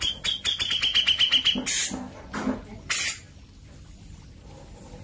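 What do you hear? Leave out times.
Grey-cheeked bulbul (cucak jenggot) calling in repeated bouts of rapid chattering notes, several ending in a short wavering high whistle.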